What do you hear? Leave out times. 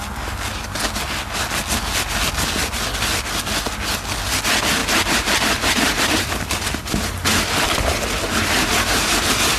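A soapy sponge squeezed and scrubbed by hand in a basin of sudsy water: steady wet squelching with the crackle of foam, broken by a few sharper clicks, the loudest one late on.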